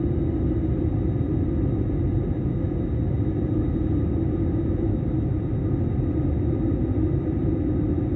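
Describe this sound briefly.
Steady engine and rushing-air noise inside an airliner cabin as the plane descends on approach to land.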